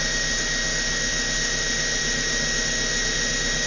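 Ingco 20V 66 Nm cordless impact drill running free at full trigger in second (high) gear, rated 2,000 RPM: a steady motor whine at constant speed.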